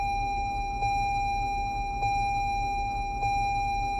Sound effects > Vehicles
BEEPVeh-Samsung Galaxy Smartphone, CU Warning Chime, Slow, Toyota Highlander, Looped Nicholas Judy TDC
A slow warning chime on a Toyota Highlander.
toyota-highlander, Phone-recording, chime, warning, car, slow